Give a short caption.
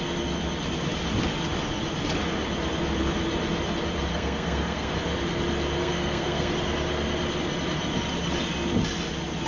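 Interior noise of a Scania L94UB single-deck bus under way: the rear engine and driveline running steadily with a whine that slowly shifts in pitch, over road and tyre rumble. A few sharp knocks and rattles from the bodywork.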